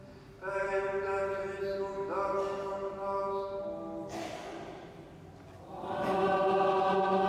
Inside the church - a priest prayer at the Mother Gods Procession day.
Project - Klangraum Our - topographic field recordings, sound objects and social ambiences